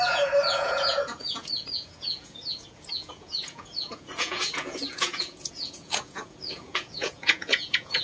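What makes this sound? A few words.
rooster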